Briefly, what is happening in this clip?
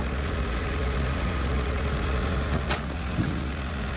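New Holland backhoe loader's diesel engine running steadily at low revs while the machine moves slowly over gravel, with a few brief knocks.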